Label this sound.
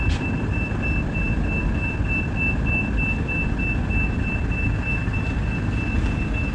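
cabinet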